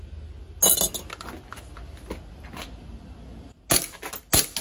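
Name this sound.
airsoft pistol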